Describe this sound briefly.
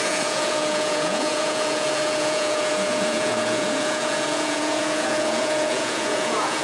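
Corded electric hair clippers running with a steady hum as they cut hair, with faint shop chatter underneath.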